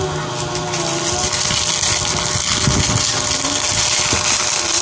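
Rustling and small clicks of a tripod's plastic parts and wrapping being handled, with a faint voice in the background.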